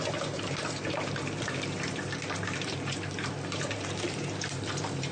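A pork leg deep-frying in a pot of hot oil: steady sizzling with frequent, irregular sharp crackles and pops as the skin crisps on its second fry. A low steady hum runs underneath.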